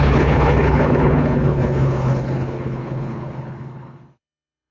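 A low, steady drone with a few held low tones under a broad noise, fading out gradually and cutting off about four seconds in.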